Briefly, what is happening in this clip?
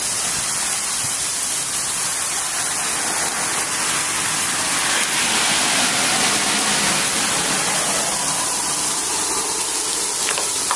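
Ice pellets (sleet) falling steadily, a continuous hiss.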